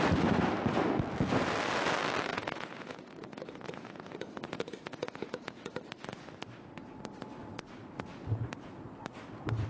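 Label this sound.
fireworks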